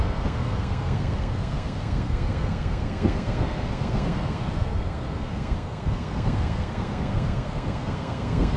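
Strong wind buffeting the microphone over the steady wash of breaking surf.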